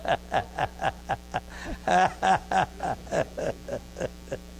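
A person laughing: a long run of quick "ha" pulses, each dropping in pitch, about four a second, trailing off a little before the end.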